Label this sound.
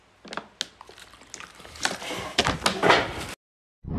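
plastic bottle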